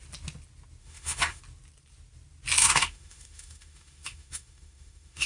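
Thin paper pages of a Bible rustling as they are flipped to find a verse. There are soft scattered rustles and ticks, with one louder page swish about two and a half seconds in.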